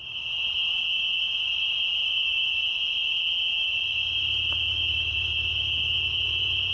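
A steady high-pitched whining tone from the film's soundtrack. A low hum joins it about three and a half seconds in, and near the end a long, slowly wavering lower tone enters.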